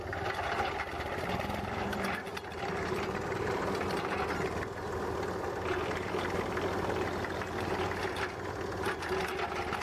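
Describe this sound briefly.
Tractor engine running steadily while driving a rear-mounted spinning-blade compost spreader through its PTO shaft.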